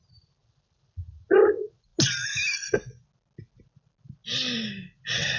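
A person's breathy vocal sounds, like sighs and exhales: a short voiced sound about one and a half seconds in, then a hissing breath, then two softer breathy sighs near the end.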